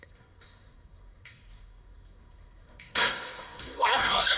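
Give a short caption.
A few faint knocks.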